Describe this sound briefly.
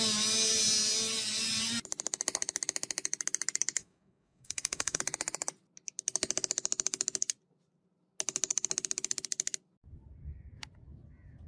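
Handheld rotary tool running at high speed with a small cutter bit, grinding a recess into a wooden handle through paper tape.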